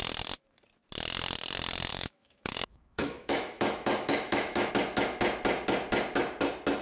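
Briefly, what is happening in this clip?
Small 8-ounce hammer lightly tapping sheet steel held over the edge of a brick chisel, chasing decorative lines into a helmet's ocular piece.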